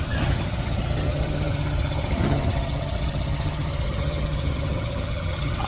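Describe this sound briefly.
EN57 electric multiple unit pulling into the platform.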